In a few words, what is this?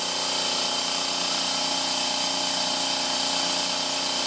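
air compressor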